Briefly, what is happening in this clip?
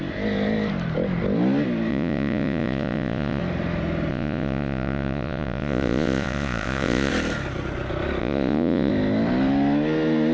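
Dirt bike engine revving up and down as it is ridden, its pitch rising and falling again and again through the gears.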